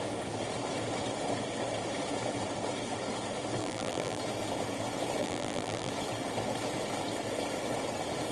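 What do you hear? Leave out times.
Steady rushing background noise with no distinct bird calls.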